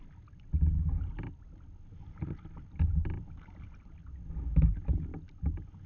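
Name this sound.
kayak paddling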